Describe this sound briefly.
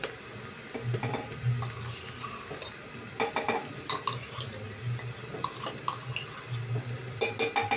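Stainless-steel kitchen utensils clinking against each other: a few scattered clinks.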